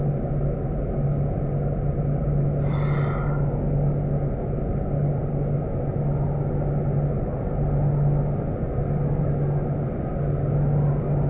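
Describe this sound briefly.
City bus standing with its engine idling, heard from inside the cabin.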